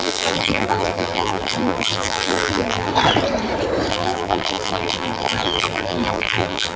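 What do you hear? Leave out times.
Close-miked mukbang eating: a person chewing and smacking on fried fish and oily curry with rice, a dense run of wet mouth clicks and bites.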